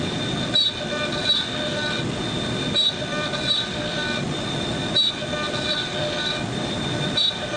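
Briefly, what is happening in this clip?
CNC router spindle with a shop vacuum running, the bit milling a slot through end-grain walnut.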